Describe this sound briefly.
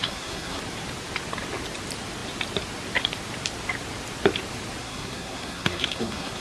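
Close-miked eating sounds: soft, wet chewing and mouth clicks from mochi ice cream and red bean porridge, scattered over a steady hiss.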